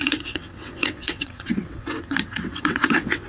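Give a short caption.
AA batteries and the plastic battery compartment of an LED lamp base being handled: irregular clicks, scrapes and short rattles.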